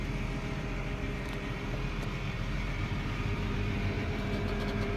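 A New Holland tractor's diesel engine running steadily while the tractor drives, heard from inside the cab, with a steady high whine over the rumble.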